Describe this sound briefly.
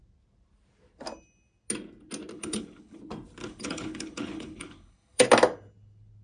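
Small steel parts and hand tools worked at a lathe's collet chuck: runs of metal clicks and clinks, with three louder sharp metallic knocks spread through, as an indicator holder is gripped with pliers and unthreaded from its ball, which is held in the collet.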